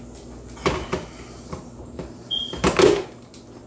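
Light clicks and knocks of a blender jar being handled, then a loud clunk about three seconds in as the jar is set down onto the blender base.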